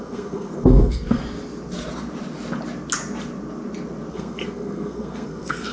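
A drinking glass set down on a wooden table with a heavy thump about half a second in, then a sharp click, then milk starting to pour from a plastic bottle into the glass near the end.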